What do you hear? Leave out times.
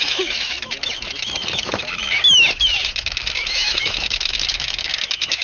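A crowd of terns calling over and over, short rising and falling calls overlapping, as they dive-bomb people near their nests: the alarm calls of birds defending their colony.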